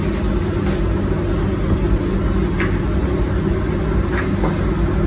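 Steady low mechanical hum of room background noise, with a few faint light ticks scattered through it.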